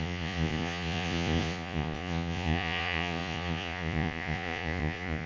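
Wind rushing over the microphone and road-bike tyres rolling on tarmac while the bike freewheels fast downhill: a loud, steady rush with gusty low buffeting.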